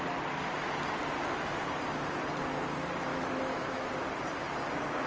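Robinson R44 Raven helicopter flying low overhead: a steady drone from its two-blade main rotor and six-cylinder piston engine.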